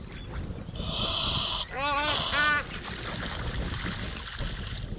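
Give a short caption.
Wind rumbling on the microphone throughout.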